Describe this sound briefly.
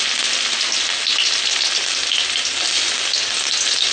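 Onion, garlic and dried red chillies sizzling in hot oil in a steel kadai, stirred and scraped with a metal spatula.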